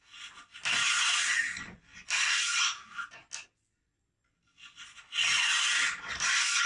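A cleaning rod and bore brush scraping back and forth inside a rusty rifle barrel, in rasping strokes: two strokes, a pause of about two seconds, then two more.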